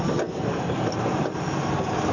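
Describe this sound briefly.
Forklift's Isuzu 6BG1 six-cylinder diesel engine running steadily, heard close up, with scattered light knocks or clicks over it.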